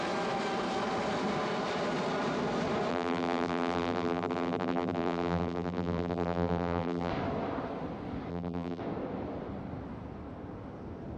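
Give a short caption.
Boeing 747-8F freighter's four GE GEnx-2B turbofans at takeoff thrust as the jet climbs out overhead.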